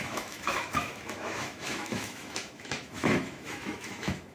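Cardboard packaging rustling and scraping as butane gas canisters are handled and taken out of the box, with short irregular knocks and one louder short sound a little over three seconds in.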